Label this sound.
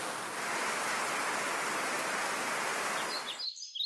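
rain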